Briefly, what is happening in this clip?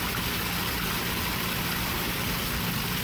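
Small pond waterfall splashing steadily, a continuous rush of falling water, with a low steady hum underneath.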